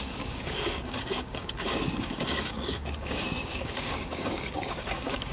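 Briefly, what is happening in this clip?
Close-miked chewing and biting of burgers, with scattered soft crunches and clicks as a sweet-and-spicy crispy fried chicken burger is bitten into and chewed.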